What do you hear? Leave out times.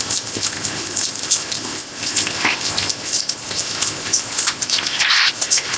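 Rainwater dripping and splattering on a wet concrete rooftop: many irregular drips and small splashes over a steady watery patter.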